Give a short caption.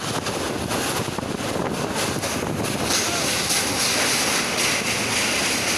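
Train running across a steel truss girder bridge: a steady rumble of wheels on rails mixed with wind noise on the microphone.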